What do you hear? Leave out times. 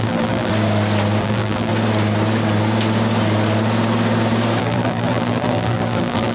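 Hammel 750D diesel shredder running steadily under load with a deep, even engine drone, its shafts grinding and crunching through a car body in the hopper.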